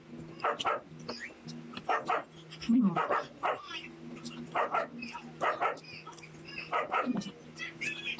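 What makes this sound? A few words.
dog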